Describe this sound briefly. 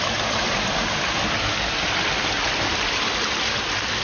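Steady rush of water flowing in a rice-field irrigation channel.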